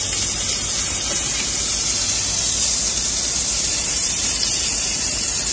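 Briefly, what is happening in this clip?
Salmon and meat sizzling steadily on a hot tabletop grill plate, a continuous high hiss.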